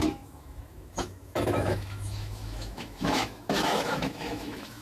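A handful of separate knocks and clatters, about five in all, with a longer rattling clatter about four seconds in.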